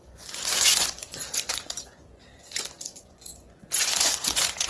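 Packaging being handled with dense crinkling and crackling: a burst about half a second in, then steady crinkling again from about four seconds in.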